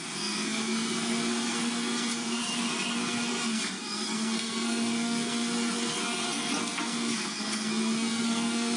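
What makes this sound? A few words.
juicer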